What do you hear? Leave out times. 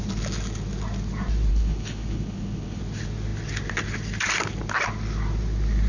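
Hands handling slime-making items and toppings: short scraping, rustling handling noises and a few sharp clicks.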